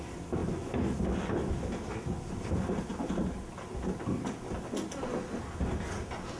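Irregular knocks, thumps and shuffling, as of things being moved about, with the loudest knock right at the start.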